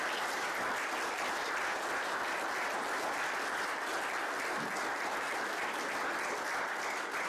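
Audience and panel applauding steadily: many hands clapping in a dense, even patter.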